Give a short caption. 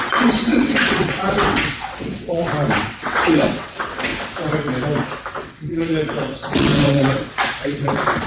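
Table tennis ball being played in a rally, clicking off paddles and the table in quick irregular hits.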